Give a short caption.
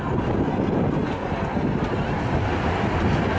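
Tram running along its rails, heard from inside the car: a steady rumble of wheels and running gear.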